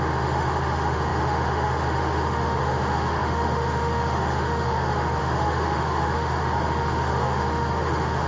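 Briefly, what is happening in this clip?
Engine of the digging machine running at a steady, unchanging speed.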